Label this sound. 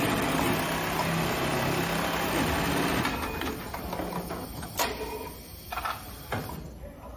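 sewing machine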